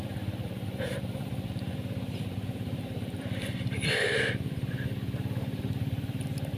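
A small engine running steadily, an even low drone. About halfway through a brief, louder sound rises over it for under half a second.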